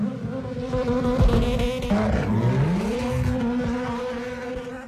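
Subaru WRX STI rally car's turbocharged flat-four engine running hard while the car drifts, with tyre squeal. About two seconds in the revs drop, then they climb back up and hold steady.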